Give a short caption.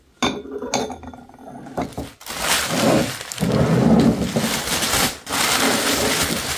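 Paper packing wrap rustling and crinkling as ceramic bowls are unwrapped.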